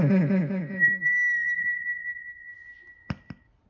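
A steady high-pitched whistle, feedback from the wireless microphone through the small Bluetooth speaker, sets in about a second in and slowly fades. Near the end come two sharp clicks as the receiver's 3.5 mm plug is pulled from the speaker.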